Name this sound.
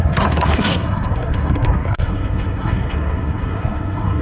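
voice and knocks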